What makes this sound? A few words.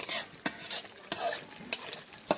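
spatula stirring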